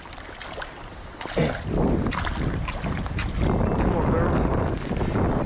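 Wind buffeting the microphone, growing much louder about one and a half seconds in, over rain and the splashing of a hooked perch being pulled out at the water's edge.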